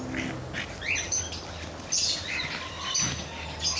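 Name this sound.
bird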